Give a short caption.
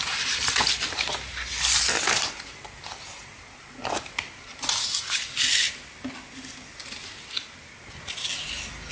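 Paper chart pages and stiff printed cross-stitch canvas being handled and flipped by hand: crisp rustling in several short bursts, with a few sharp clicks.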